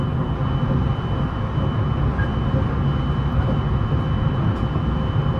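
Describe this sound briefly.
Running sound inside a JR East E721 series electric train's motor car.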